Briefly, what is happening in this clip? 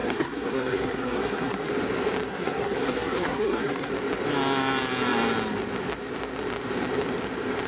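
Steady hum of a moving car's engine and tyres, heard from inside the car.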